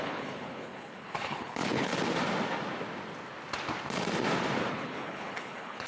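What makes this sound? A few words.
fireworks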